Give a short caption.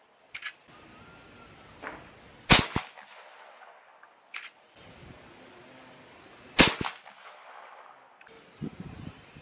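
Dragon Claw .50 caliber PCP big-bore air rifle firing 177-grain lead round balls: a series of sharp shots.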